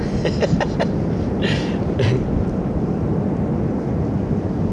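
Steady wind and sea rumble on the microphone. About half a second in comes a quick run of four sharp clicks, and around two seconds in two short hissing scrapes, as a small hooked fish is handled and unhooked with pliers.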